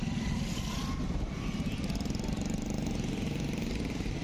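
Steady low rumble of outdoor background noise, with no clear single source standing out.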